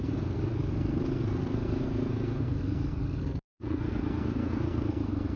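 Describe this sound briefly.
Kawasaki KLE500 adventure motorcycle's engine running on a dirt trail, its note wavering with the throttle.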